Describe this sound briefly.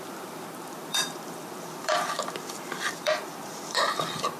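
A metal spoon and wooden spatula scooping food from a frying pan onto a ceramic plate.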